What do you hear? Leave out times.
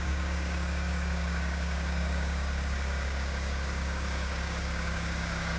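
Opel Calibra V6 engine cold-started after a month standing in winter.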